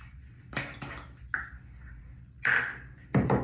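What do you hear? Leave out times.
A series of knocks and clatters of household items being handled and set down, about six in all.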